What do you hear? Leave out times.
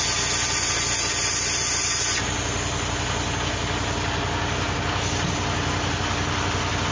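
Air-fed cavity-wax spray gun with a flexible probe, spraying wax inside a chassis rail.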